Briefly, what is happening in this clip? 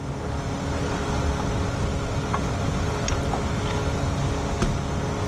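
Heavy truck engine running steadily at idle close by, with a few sharp metallic clinks as steel winch rigging (hook, shackle, cable) is handled; the loudest clink comes late on.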